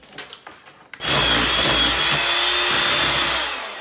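Electric hand mixer switching on about a second in and running steadily, beating eggs and vanilla into creamed butter and brown sugar, then fading out near the end. A few light clinks come before it starts.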